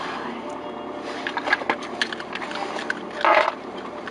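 Miniature Pinscher chewing a treat, with scattered crunchy clicks, and a brief loud burst of noise about three and a half seconds in.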